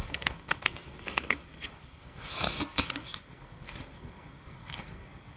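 Footsteps crunching on loose stones and gravel, irregular clicks and scrapes, with wind rumbling on the microphone and a brief hiss about two and a half seconds in.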